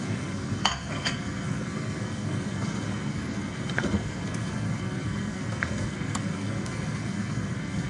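Pork ribs in sauce with bell pepper and green chilies sizzling and simmering steadily in a metal pan while being stirred with a spoon. Two sharp, ringing clinks come about half a second in.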